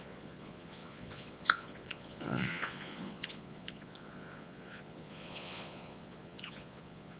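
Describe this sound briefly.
Someone chewing crunchy chips: a few sharp, separate crunches over a quiet background.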